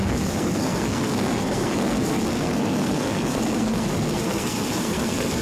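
Dense fireworks barrage with crackling stars, heard as one continuous loud rush of noise with no separate bangs, overloading the recording.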